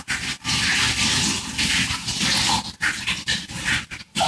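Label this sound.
water tap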